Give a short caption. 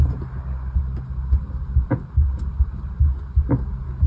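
Sponge dauber being pushed and dabbed onto a paper stencil mask over card stock: a faint run of soft, irregular low thuds with a few sharper taps.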